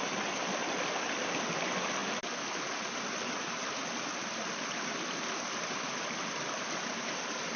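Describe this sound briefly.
A shallow rocky forest stream rushing over stones.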